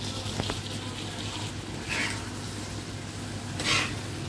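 Grated boiled egg being scraped off a plate into a pan of masala: two short scraping swishes over a steady low hum, with a faint click near the start.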